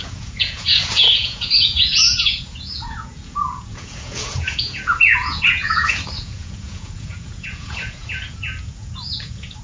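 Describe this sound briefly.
Several birds chirping and calling, many short chirps and trills one after another, over a faint low steady hum.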